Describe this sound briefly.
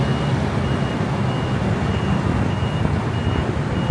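Steady city road traffic heard from a car being driven through town: a continuous wash of engine and tyre noise with a low engine hum.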